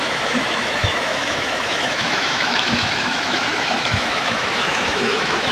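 Shallow stream running over stones and gravel: a steady rush and burble of water.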